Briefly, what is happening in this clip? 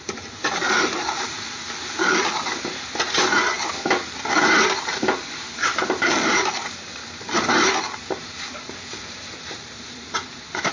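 Spinach frying in hot oil with garlic and onions, a steady sizzle. It is broken by three spells of stirring and scraping in the pan.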